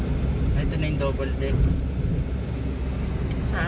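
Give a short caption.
Steady low road and engine rumble inside a moving car's cabin at expressway speed, with indistinct voices talking over it for much of the time.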